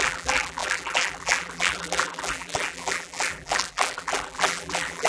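Audience clapping, the claps coming in a fairly even rhythm of about four a second.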